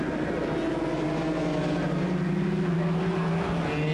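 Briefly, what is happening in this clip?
500cc two-stroke Grand Prix racing motorcycles at speed on track, their engine note rising and falling in pitch as they run through the corners.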